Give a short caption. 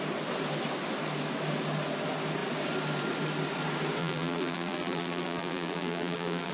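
Automatic folder-gluer for corrugated cardboard boxes running steadily, its belts and rollers carrying blanks through: an even mechanical whirr with a low hum and a faint high whine.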